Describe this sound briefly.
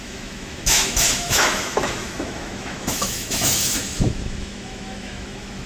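PET jar blow molding machine cycling.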